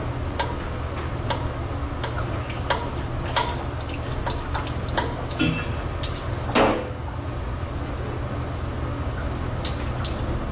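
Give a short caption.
Motor oil draining and dripping from a VW Kombi's sump into a drain pan.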